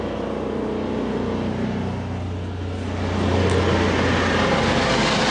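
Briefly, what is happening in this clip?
Helicopter flying low overhead.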